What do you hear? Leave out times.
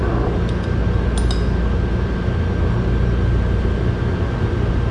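Steady low kitchen hum with a faint high steady tone, and a handful of light clinks scattered through it as metal-tipped chopsticks tap a small ceramic dish and the slate plate.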